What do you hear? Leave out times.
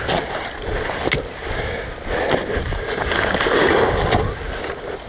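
A climber moving up a steep snow gully: several sharp clicks and knocks from an ice axe and crampons biting into hard snow and rock, with scuffing and rustling of snow, grass and clothing in between.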